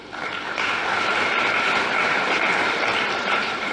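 Audience clapping, beginning about a third of a second in and building a little louder within the first second.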